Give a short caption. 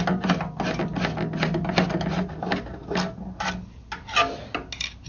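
Repair work on a tankless water heater.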